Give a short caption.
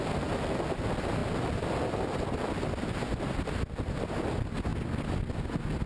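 Heavy wind rushing and buffeting on the microphone of a Suzuki GSX-R sport bike riding at freeway speed, with the motorcycle engine's steady drone underneath, its pitch edging slightly higher over the stretch.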